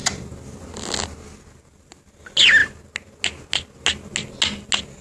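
Pet budgerigar chattering: sharp clicks and short chirps, with a falling whistle about two seconds in followed by a quick run of clicks.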